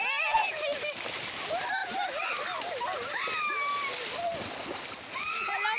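Splashing and sloshing of people thrashing and falling in muddy paddy water, with one sharp splash about half a second in. It runs under a crowd of excited voices shouting and calling out over one another.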